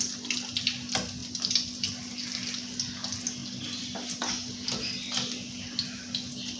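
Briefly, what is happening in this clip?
Potato kababs sizzling and crackling in hot oil in a frying pan.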